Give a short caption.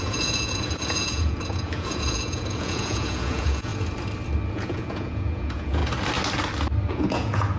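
Small dry star-shaped snacks pouring from a plastic bag into a glass jar, a rattling patter against the glass, with the bag rustling.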